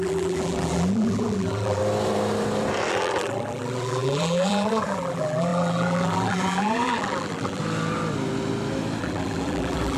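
Ferrari 458 Speciale's naturally aspirated 4.5-litre V8 accelerating hard, its revs climbing in several quick rises from about half a second in until midway, then settling to a steadier, lower note.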